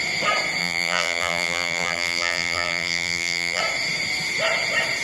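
Newborn puppies whimpering while nursing: short, rising squeaky calls repeated about one to two times a second.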